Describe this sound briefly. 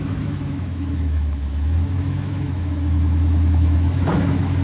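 Classic Ford F-series pickup's engine running at low speed as the truck is driven in and pulled up close, its pitch rising and falling and the sound growing louder as it nears.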